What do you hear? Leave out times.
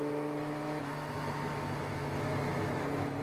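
Tojeiro Jaguar sports-racing car's Jaguar straight-six engine running hard on track, heard from the open cockpit. Its pitch steps up and down several times as the car goes through the gears.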